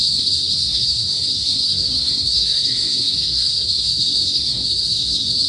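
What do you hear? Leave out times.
Chorus of Philippine cicadas (kuliglig) giving a loud, steady, high-pitched drone.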